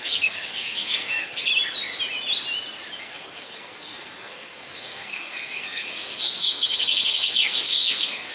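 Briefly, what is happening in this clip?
Songbirds singing.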